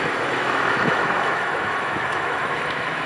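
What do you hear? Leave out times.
Passenger coaches rolling past on the rails.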